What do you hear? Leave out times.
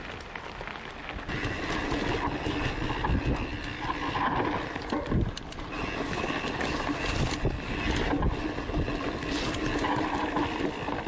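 Mountain bike ride heard from a bike-mounted camera: wind rushing over the microphone and tyres rolling on a gravel road.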